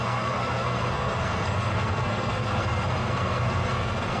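Metal lathe running at speed, its chuck spinning as the tool turns a small round bushing: a steady hum with a thin steady whine above it.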